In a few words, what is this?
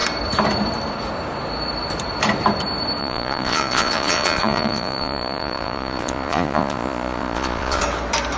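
curling machine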